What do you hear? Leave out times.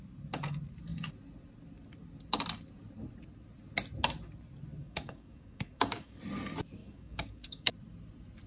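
Light, irregular clicks and taps of tweezers against a small carved wooden model as tiny parts are fitted and the model is handled.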